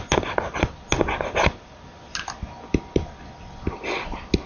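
Irregular sharp clicks and taps of a stylus on a tablet screen during handwriting, about a dozen, unevenly spaced and thickest in the first second and a half.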